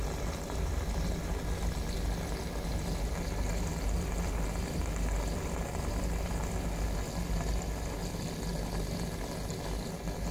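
Aquarium filter and air bubbler running: a steady low motor hum under continuous bubbling water.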